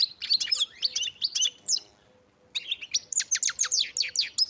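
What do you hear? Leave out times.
European goldfinch singing: long phrases of rapid, high chirping notes.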